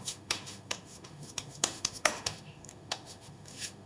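Hands patting and pressing raw chicken chapli kabab mince into a flat patty: an irregular run of short pats, about three a second.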